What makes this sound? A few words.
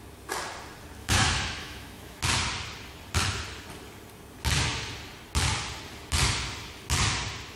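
basketball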